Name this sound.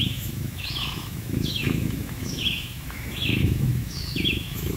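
bird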